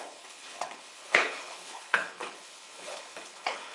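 Footsteps climbing stone stairs: a series of sharp shoe steps, roughly two a second and unevenly spaced.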